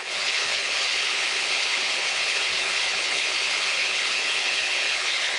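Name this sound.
food chopper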